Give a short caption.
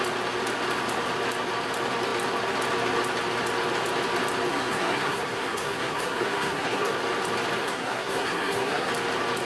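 Hamilton metal lathe running under power, its gear drive giving a steady whine and clatter, while a small drill bit in the tailstock chuck bores through the spinning steel hex stock.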